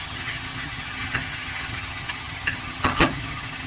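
Raw ground pork and tomatoes sautéing in a nonstick frying pan: a steady sizzle, with a spatula scraping and tapping against the pan a few times, most clearly about three seconds in.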